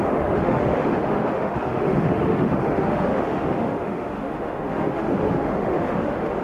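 Small waves breaking and washing up on a shore, a steady rushing noise, with wind on the microphone.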